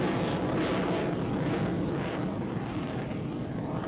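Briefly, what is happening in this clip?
Lockheed U-2's single General Electric F118 turbofan at take-off power as the aircraft lifts off and climbs overhead. Its loud, steady jet noise has a sweeping, swishing quality that shifts in pitch as it passes.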